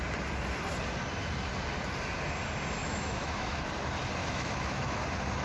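Steady urban ambience: a continuous low rumble and hiss of distant street traffic, with no distinct calls standing out.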